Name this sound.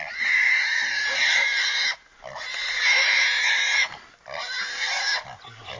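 pig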